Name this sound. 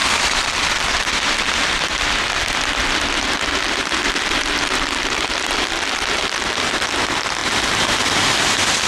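jet airliner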